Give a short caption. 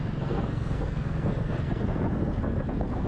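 Motorbike engine pulling a tuk-tuk carriage along at a steady cruise, with wind buffeting the microphone and road noise.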